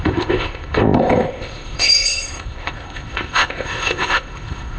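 Hand-work on a tractor's diesel fuel filter: a few knocks and scrapes of metal, a short metallic ring about two seconds in, and a stretch of rubbing about three and a half seconds in. The engine is not running.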